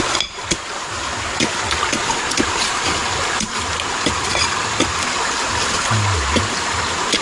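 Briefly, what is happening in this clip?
Steady running water with many short clicks and knocks of stones and a hand tool striking and scraping gravelly rock.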